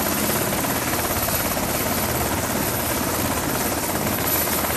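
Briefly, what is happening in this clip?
Coast Guard MH-60T Jayhawk helicopter running on a ship's flight deck, rotor turning and twin turboshaft engines running in a steady din with a thin high whine on top.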